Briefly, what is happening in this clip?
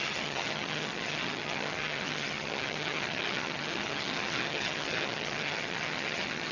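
Heavy rain mixed with hailstones about the size of corn kernels, pelting pavement and a tiled doorstep: a steady, dense hiss full of tiny ticks from the hail hitting the ground.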